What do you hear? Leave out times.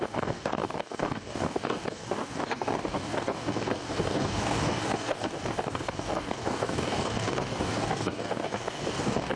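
A 2008 Harley-Davidson Fat Bob's air-cooled V-twin running steadily under way, heard from the rider's seat under heavy wind buffeting on the microphone.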